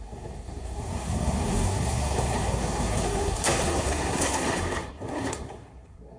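BMW 1 Series hatchback's engine running as the car pushes through deep ford water, with the water churning and hissing; it swells over a couple of seconds and fades again. There is one sharp click about three and a half seconds in.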